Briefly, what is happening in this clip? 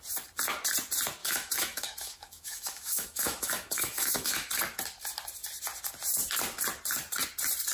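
Tarot deck being shuffled by hand: rapid runs of card clicks and slaps in several bursts, with short pauses between.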